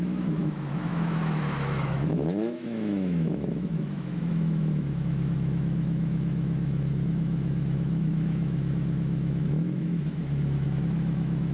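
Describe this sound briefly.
Ford Focus engine idling through an aftermarket Mongoose exhaust with OBX headers and a de-cat pipe (catalytic converter removed), revved in short throttle blips several times, the pitch rising and falling back to idle each time.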